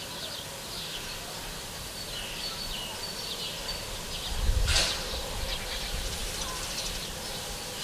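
Kitten mewing faintly now and then, with a soft bump about halfway through as it clambers about in a small pet bed.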